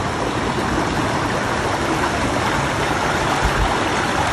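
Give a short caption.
Shallow rocky woodland stream rushing steadily over stones.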